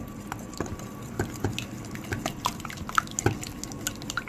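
A wire whisk beating a runny mix of egg, oil, powdered sugar and orange zest in a glass bowl: the liquid stirs with many quick, irregular light clicks of the wires against the glass.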